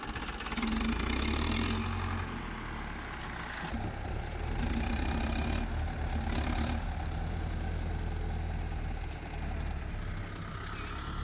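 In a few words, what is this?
tractor engine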